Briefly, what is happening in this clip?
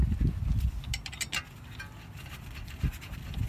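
Hands fitting a brake caliper's bolts: scraping and rubbing of gloved hands on the metal caliper and bolts.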